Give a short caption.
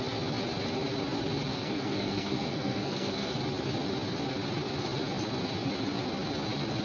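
Textile fabric-winding machine running, rolling cloth onto a roll: a steady, even mechanical drone with a faint high whine.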